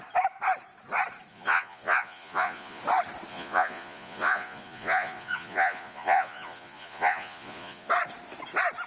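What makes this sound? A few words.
dog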